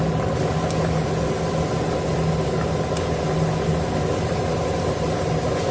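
A steady machine hum: a low, even drone with several fixed tones and no change in speed, and a couple of faint clicks.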